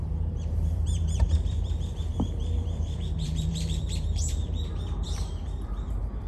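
Small birds chirping in quick, rapid runs, over a steady low hum.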